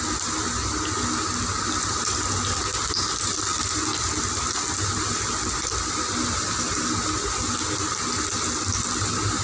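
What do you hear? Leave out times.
Chayote (chow chow) pakoda fritters deep-frying in hot oil in a kadai: a steady sizzle dotted with scattered sharp crackles and pops.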